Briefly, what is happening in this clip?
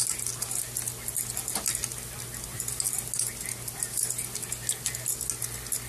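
Ice cubes clinking against a stainless steel dog water bowl as a puppy noses and paws at them, in irregular sharp clicks.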